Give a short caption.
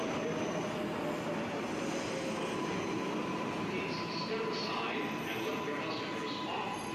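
New York City subway train of the R142 series running along the platform.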